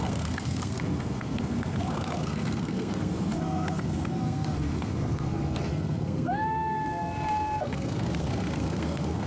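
A procession of Harley-Davidson V-twin motorcycles riding past, their engines running in a steady low rumble. Several drawn-out high tones sound over them, the longest about six and a half seconds in.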